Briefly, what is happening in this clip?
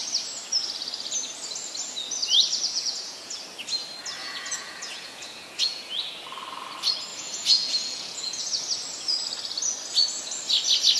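Small birds chirping and twittering: many short, high calls and quick trills.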